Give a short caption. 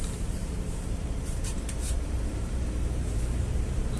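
Cabin sound of a GAZ-A68R52 GAZelle City minibus under way: the engine hum and road noise are steady.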